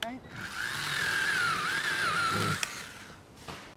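Handheld battery power saw cutting through a tree branch. It runs for about two and a half seconds, its motor whine wavering as the blade bites into the wood, then stops abruptly.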